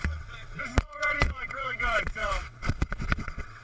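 Snowmobile engine idling with a steady low hum, under people talking and a series of sharp knocks and bumps close to the microphone; the knocks and voices stop shortly before the end, leaving the idle.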